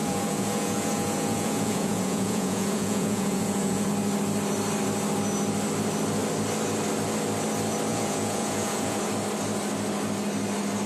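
Industrial spice pulverizer with its suction blower, belt-driven by an electric motor, running steadily: a loud, even hum with a low throb pulsing a couple of times a second underneath.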